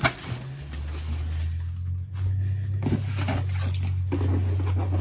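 Satin ribbon being pulled loose and a cardboard gift box handled: soft rustles and light taps. Under them a low steady hum starts about half a second in and stops just before the end.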